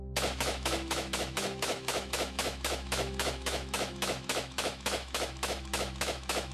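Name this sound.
rifle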